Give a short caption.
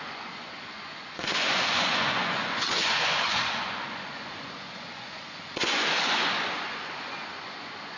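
Display fireworks going off in a steady run.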